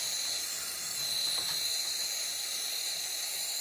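Gas hand torch burning with a steady hiss, its flame held on a soldered copper pipe elbow to melt the solder.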